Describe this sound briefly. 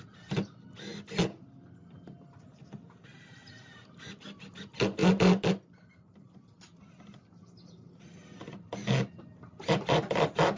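Cordless impact driver driving screws into a wooden frame, running in several short bursts.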